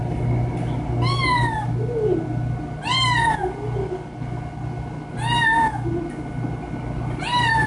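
Kitten meowing four times, about two seconds apart, each a high-pitched meow that rises and then falls: begging to be fed.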